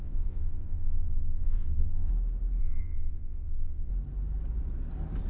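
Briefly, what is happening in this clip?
Jeep driving slowly over a rough dirt forest road: a steady low rumble from the engine and tyres, with a few light knocks from the bumps.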